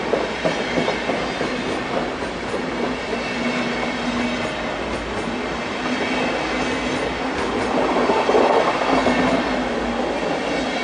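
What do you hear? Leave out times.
A train of 1980s InterCity passenger coaches running past close by.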